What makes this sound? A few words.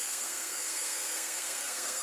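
cutoff saw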